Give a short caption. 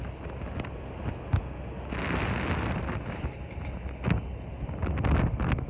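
Strong wind buffeting the microphone on a sailing yacht's deck in rough sea.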